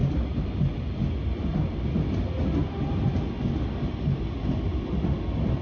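Electric commuter train passing close by at a station platform: a steady rumble of the cars with repeated light clicks of wheels over the rails.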